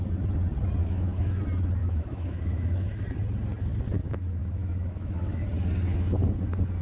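Vehicle engine running steadily with road noise while driving along a street, a constant low drone.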